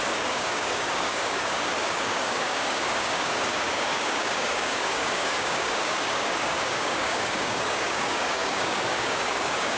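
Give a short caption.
A dense shoal of farmed tra catfish thrashing at the surface in a feeding frenzy as pellet feed hits the water: a steady, loud rush of splashing and churning water.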